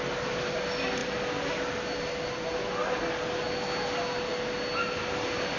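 Steady hiss and a constant hum filling a large indoor hall, with faint indistinct voices in the background.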